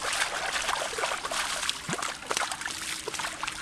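Shallow muddy water splashing and sloshing as hands churn and scoop through the mud, a busy run of small irregular splashes.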